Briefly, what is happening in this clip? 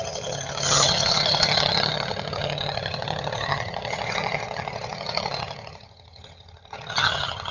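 Farm tractor engine running steadily as it pulls a disc harrow over plowed ground, heard from across the field.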